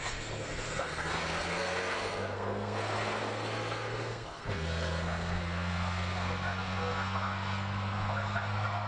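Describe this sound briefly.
Race trucks' diesel engines running on the circuit.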